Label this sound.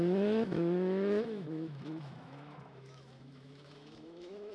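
motorcycle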